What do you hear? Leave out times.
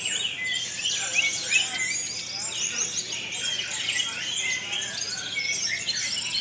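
Many caged orange-headed thrushes (anis merah) singing at once in a songbird contest: a dense, unbroken overlap of high chirps, trills and whistles.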